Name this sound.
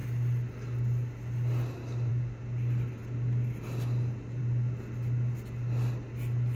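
pencil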